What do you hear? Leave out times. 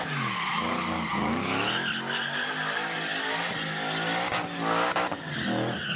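Ford F100 pickup doing donuts: the engine is revved hard, its pitch rising and falling, while the rear tyres squeal without a break.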